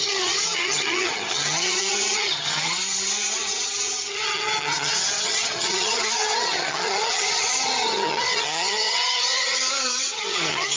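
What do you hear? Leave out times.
Several nitro RC off-road buggies racing, their small two-stroke glow engines whining together. Each engine's pitch rises and falls over and over as it revs up and backs off.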